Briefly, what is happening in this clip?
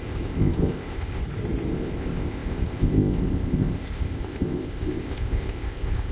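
Thunderstorm: a steady low rumble of thunder and rain.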